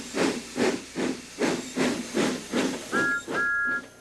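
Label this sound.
steam locomotive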